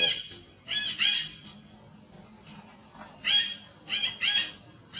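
Baby long-tailed macaque giving short, shrill distress screams while an adult holds it down by the back. The screams come in three clusters: near the start, about a second in, and four in quick succession in the last two seconds.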